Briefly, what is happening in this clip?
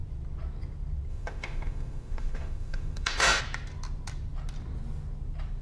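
Plastic clicks, snaps and knocks as the back plate and housing of a Sonoff NSPanel Pro are fitted together by hand, with small scrapes and ticks between.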